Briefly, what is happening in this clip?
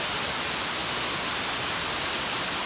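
Turbocharged 4.8-litre LS V8 running hard on an engine dyno: a steady, dense rushing roar with no clear pitch.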